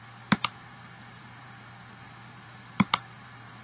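Computer mouse clicks, in two pairs about two and a half seconds apart: the press and release of the button as a pointer works an app on screen, with near silence between them.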